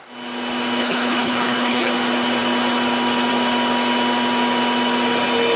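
Universal milling machine running: a steady mechanical whine from its drive with a hiss of noise over it, coming in abruptly about a quarter second in. The pitch of the whine shifts near the end.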